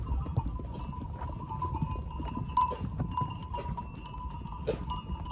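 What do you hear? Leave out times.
A large flock of sheep on the move, calling, with a steady jangle of bells and many small clanks and knocks.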